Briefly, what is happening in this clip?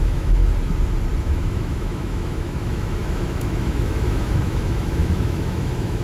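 Inside a car's cabin while it drives slowly: a steady low rumble of engine and tyre noise.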